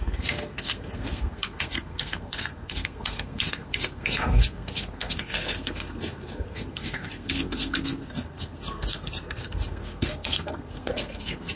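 Light blue crayon scratching on paper in many short, quick strokes, an uneven run of dry scratches as lines are drawn one after another.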